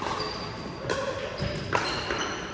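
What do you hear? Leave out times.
Pickleball paddles striking the hard plastic ball in a rally: irregular sharp pops, with short high squeaks of sneakers on the gym floor and faint voices in the background.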